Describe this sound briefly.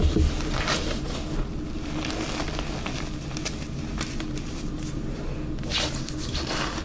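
Hands crushing and crumbling blocks of gym chalk and blue cornstarch reforms: soft crunching and squishing of powder.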